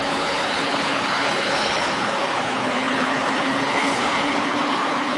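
An articulated electric tram running past on street rails, a steady rumble of wheels on track with a faint rising whine in the second half.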